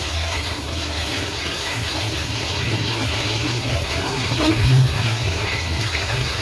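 Chicken tenders deep-frying in hot oil in a steel kadai: a steady sizzle and crackle, a little louder for a moment about five seconds in.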